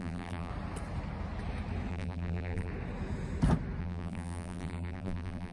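A steady low vehicle hum, with one sharp click about three and a half seconds in as the rear hatch of a 2019 Subaru Crosstrek is unlatched and lifted open.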